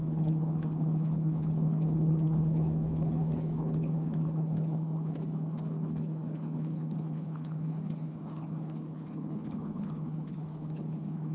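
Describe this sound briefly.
A motor drones steadily at one constant low pitch.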